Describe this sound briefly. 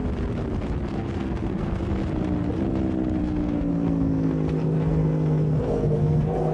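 Aprilia Tuono V4 motorcycle engine running hard on track, heard close up from the bike with wind noise.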